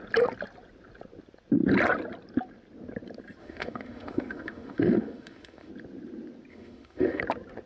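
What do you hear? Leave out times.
Water heard through an underwater camera: irregular gurgling, bubbling and sloshing.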